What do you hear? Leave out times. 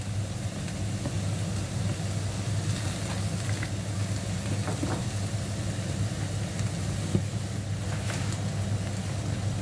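Diced onion, garlic and red bell pepper sizzling steadily in butter and oil in a stainless steel frying pan, with a wooden spatula scraping and stirring in the pan now and then. A steady low hum runs underneath.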